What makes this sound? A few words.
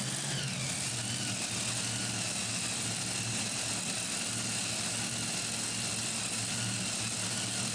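tractor engine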